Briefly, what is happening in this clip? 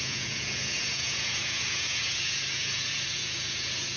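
Loaded oil tank cars of a freight train rolling slowly past on curved track: a steady rolling hiss of steel wheels on rail.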